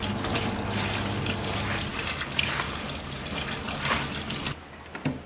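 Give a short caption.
Kitchen tap running onto water spinach leaves in a plastic colander in the sink as the leaves are rinsed by hand.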